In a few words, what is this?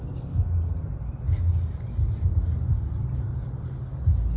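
outdoor ambience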